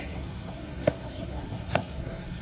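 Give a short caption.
Cleaver chopping onion on a round wooden chopping block.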